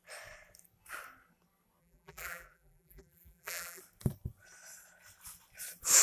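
A person's short breathy puffs and hisses close to the microphone, several over a few seconds, with a couple of soft knocks about four seconds in and a loud rushing burst near the end.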